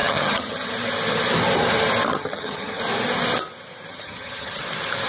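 Oil and spiced masala sizzling in a pan as whole climbing perch (koi fish) are laid in: a steady hiss that drops away abruptly a few times.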